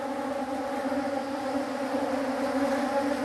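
Bees buzzing among open pitaya (dragon fruit) flowers: a steady, strong hum of many bees at work.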